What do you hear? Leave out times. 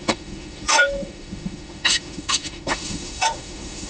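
A metal spoon clicking and clinking against a flat pan as a chapati is cooked.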